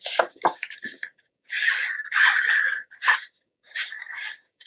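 Patterned paper and cardstock being handled on a cutting mat: a string of short rustles and scrapes, with a longer rub about one and a half seconds in. Near the end, a fine-tip glue bottle is run over the back of a paper piece.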